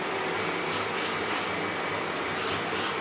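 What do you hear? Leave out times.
Canister vacuum cleaner running steadily with a constant high motor whine, its crevice nozzle sucking dust out of a wall socket box, with a few brief clatters of the nozzle.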